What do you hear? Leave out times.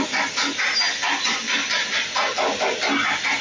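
Pressurised coolant from an overheated Lexus 5.7 V8 hissing out as steam at the radiator cap, which is being eased open under a rag.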